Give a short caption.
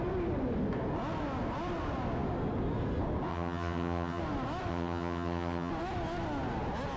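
A pack of sport motorcycles rolling slowly through a concrete underpass, several riders blipping their throttles so that engine pitches repeatedly rise and fall over a steady low rumble.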